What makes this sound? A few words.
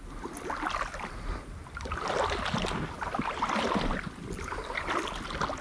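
creek water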